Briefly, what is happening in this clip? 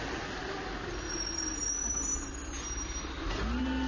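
1996 Volvo WX64 garbage truck's diesel engine running loud and steady at raised revs, its pitch shifting slightly up and down several times.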